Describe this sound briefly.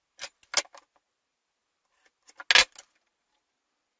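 Metal measuring tools handled on a wooden workbench: a few light clicks.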